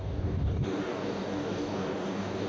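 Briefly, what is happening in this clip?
Aircraft turbine engines running steadily on the ground, an even whine carrying several steady tones.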